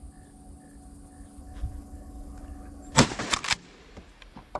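A shotgun fired at passing ducks about three seconds in, the loudest sound, followed within half a second by two more sharp bangs, then a few lighter clicks.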